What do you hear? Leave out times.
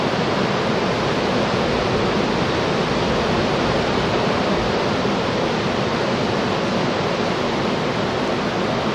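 Antonov An-74 jet's two turbofan engines running as it taxis.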